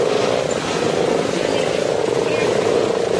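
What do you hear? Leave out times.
Breeding chorus of common frogs, a faint continuous low purring croak with a fine rapid pulse.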